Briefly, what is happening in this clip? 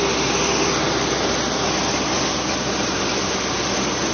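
Chunyu combine harvester running steadily at working speed while its unloading auger pours grain onto a pile, with a constant whine over the engine noise.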